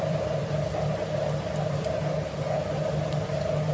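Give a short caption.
A steady machine hum runs throughout.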